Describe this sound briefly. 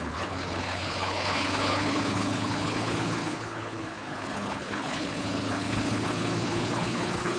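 BMW 330d race car's diesel engine heard from inside the cabin, pulling hard up through the gears, its pitch climbing steadily between shifts.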